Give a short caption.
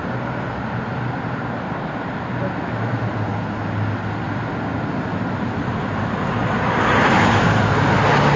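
Steady road traffic noise, a continuous low rumble and hiss.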